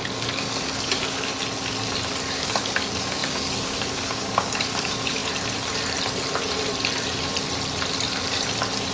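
Coated chicken drumsticks sizzling steadily in hot oil in a frying pan. A fork and spoon scrape and tap lightly as the pieces are turned over to fry the other side. A faint steady hum runs underneath.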